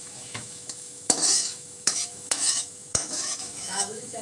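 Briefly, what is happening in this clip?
A steel spatula scrapes and knocks against a steel kadhai as fried onion, tomato, garlic and chilli are scraped out onto a plate, with several sharp clinks. The hot oil sizzles faintly throughout.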